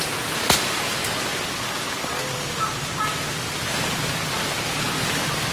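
Steady outdoor background hiss under a tree canopy, with one sharp knock about three-quarters of a second in.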